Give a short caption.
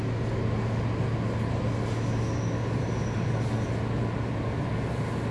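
New York City Subway train running on the L line, heard from inside the car: a steady low hum of the train under way.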